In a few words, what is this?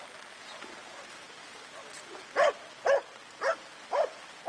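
dog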